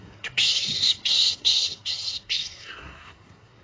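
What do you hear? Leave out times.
Japanese macaques screeching, in rapid runs of sharp, high-pitched squeals.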